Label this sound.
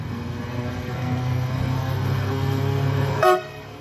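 diesel locomotive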